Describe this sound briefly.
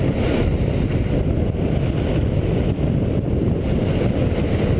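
Wind buffeting the microphone of a camera worn by a skier at speed, a loud steady low rumble, with the hiss and scrape of skis on groomed snow coming and going through the turns.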